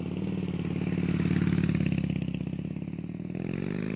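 Harley-Davidson Fat Boy's 1690cc Twin Cam V-twin engine running with a rapid pulsing exhaust beat, then revving up, its pitch climbing, near the end.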